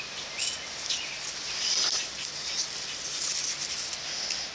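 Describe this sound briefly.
Scissors snipping and trimming a thin strip of hand-cut leather lace: faint, scattered snips and leather rustling.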